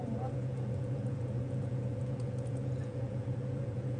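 A steady low machine hum with a constant pitch, like a motor or fan running, unchanged throughout.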